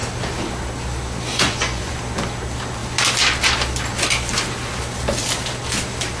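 Scattered clicks and taps from a laptop's keys and touchpad being worked, a few single ones and two short clusters, over a steady low room hum.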